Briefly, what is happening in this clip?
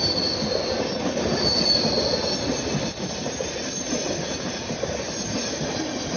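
Passenger train coaches rolling past at speed on a curved track: a steady rumble and clatter of wheels on rail, with several brief high-pitched wheel-flange squeals.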